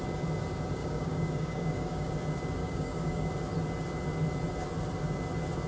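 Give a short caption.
Steady low whir of fan-driven bench equipment at a microsoldering station.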